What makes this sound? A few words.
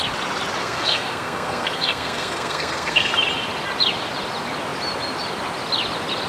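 bird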